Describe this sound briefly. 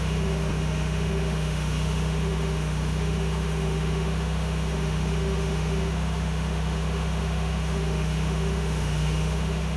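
Portable bandsaw sawmill's engine running steadily at a constant speed, with an even hum that does not change.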